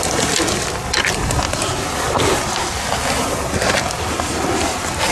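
Footsteps and brush crackling on a wet hillside: irregular sharp snaps and knocks over a steady hiss, the loudest snap about two seconds in.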